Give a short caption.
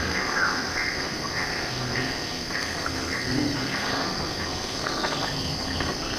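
Forest ambience: a steady, high-pitched insect drone.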